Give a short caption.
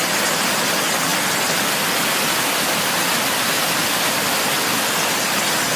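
Steady rush of a waterfall pouring over rock, an even hiss of falling water.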